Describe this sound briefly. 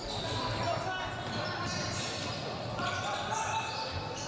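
Live basketball game sounds in an echoing gym: a ball bouncing on the hardwood court, with players and spectators calling out throughout.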